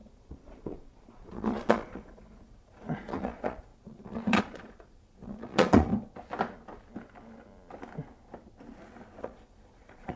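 Irregular clunks, clicks and clatter of hard objects being handled and set down, with a few louder knocks.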